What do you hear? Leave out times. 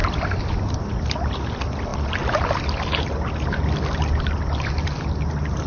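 Kayak paddling: the paddle blades dip and pull through the water in repeated splashes, with water trickling and dripping, over a steady low rumble.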